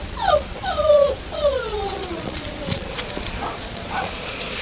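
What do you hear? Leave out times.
Kaninchen dachshund puppy whimpering.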